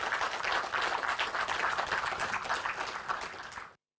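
Audience applauding: dense clapping that tapers slightly and cuts off abruptly at the end.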